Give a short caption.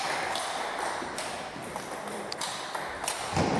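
Table tennis ball clicking off rackets and the table in irregular back-and-forth exchanges.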